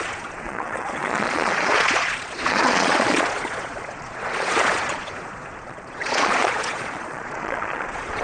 Kritzendorf, Danube - Donauwellen in Kritzendorf (schuettelgrat)
Wenn die Schiffe kommen, ist es mit der Sonntagsruhe vorbei. Und das ist gut so, denken sich die Kieselsteine
derweil die Uferpflanzen von den Wellen überwältigt werden.
(rp)
Klosterneuburg, Austria, 18 October 2009, 14:30